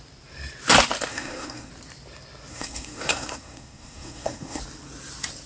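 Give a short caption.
Sharp snaps, knocks and rustling as bamboo shoots are handled in the undergrowth and loaded into a woven basket.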